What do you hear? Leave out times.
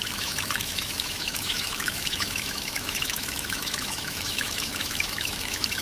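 Steady trickling of shallow running water, an even hiss with small ticks and splashes.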